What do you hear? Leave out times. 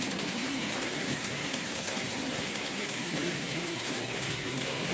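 N-gauge model trains running on the layout: a steady small-motor hum that swells and fades, with fast fine clicking of the wheels on the track.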